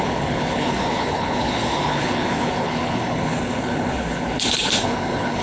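Steady low room hum. About four and a half seconds in, a quick cluster of sharp clicks and rustles from handling a treat pouch at the waist, then two more single clicks.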